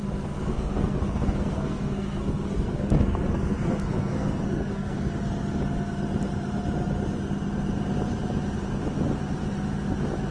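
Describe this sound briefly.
Passenger train running, heard from a carriage window: the locomotive's steady drone over the rumble of wheels on the track.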